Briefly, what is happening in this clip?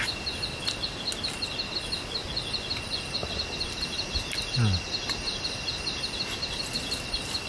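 Night-time forest insect chorus: a rapid, evenly pulsing high chirp over a steady high whine, going on unbroken. A few faint clicks come through now and then.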